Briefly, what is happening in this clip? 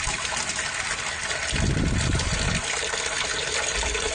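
A thin stream of water pouring into a clear plastic storage tub with a gravel bed, splashing steadily as the tub fills.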